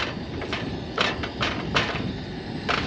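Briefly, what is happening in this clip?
Ground beef sizzling and crackling in a skillet on a propane camp stove, with a spatula scraping the pan as it breaks up the meat.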